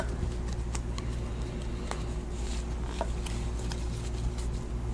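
A stack of cardboard basketball trading cards being squared up and fanned through by hand, giving scattered faint clicks and taps over a steady low hum.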